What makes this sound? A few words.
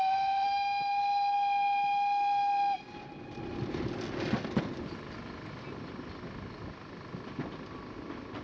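steam whistle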